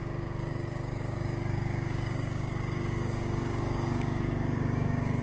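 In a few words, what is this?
tractor engine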